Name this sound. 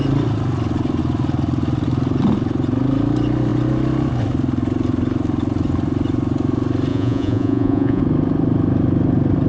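motorcycle engine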